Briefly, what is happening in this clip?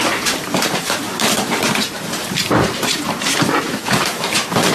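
A cat pawing and scratching at the front of a cabinet, making irregular taps and scrapes.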